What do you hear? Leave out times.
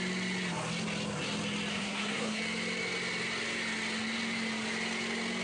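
Lifted Chevrolet Silverado mud truck's engine held at high revs as the truck churns through deep mud on big lugged tyres. The engine note stays steady.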